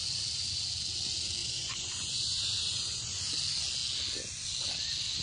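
Western diamondback rattlesnake rattling its tail in a steady, high buzzing hiss: the defensive warning of a disturbed snake.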